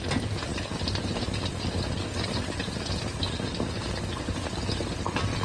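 Panko-breaded chicken tenders deep-frying in hot oil in a stainless steel wok, nearly cooked through: a steady sizzle with fine crackling and a few faint clicks.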